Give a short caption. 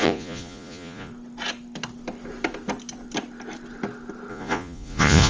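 Metal hand tools and engine parts being handled in an engine bay: irregular light clicks and clinks.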